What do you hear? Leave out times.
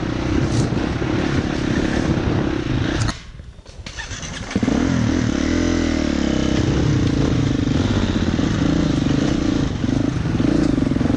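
Husqvarna FE 250 four-stroke single-cylinder enduro engine under load on a rocky climb, revs rising and falling with the throttle.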